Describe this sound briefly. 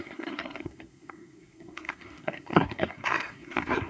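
A dry, gritty concrete-style plate being broken and crumbled by hand, in irregular bursts of crunching and crackling with grit falling into loose powder.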